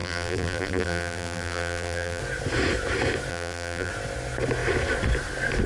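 Scattered soft footsteps and rustling of clothing and gear as a player walks through dry grass, over a low steady rumble on the body-worn camera's microphone.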